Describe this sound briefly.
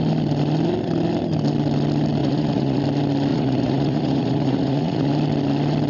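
Supercharged V8 of a front-engine dragster idling with a few quick throttle blips.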